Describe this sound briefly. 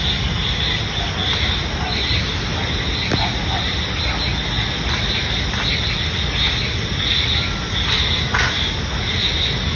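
Dusk chorus of insects.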